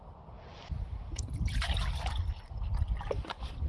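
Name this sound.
wind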